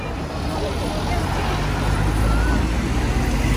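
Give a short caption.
City street traffic: a motor vehicle passing close by.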